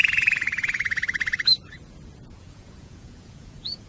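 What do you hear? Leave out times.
Domestic canary singing.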